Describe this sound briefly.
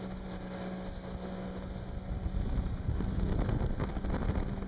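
The supercharged, intercooled 255 hp engine of a 2011 Sea-Doo Speedster 150 jet boat runs with a steady drone under the hiss of its jet spray.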